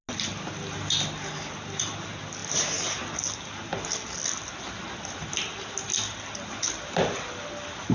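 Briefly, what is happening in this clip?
A person eating rice and curry with her fingers from a steel plate: scattered soft wet squishing and chewing sounds with short clicks.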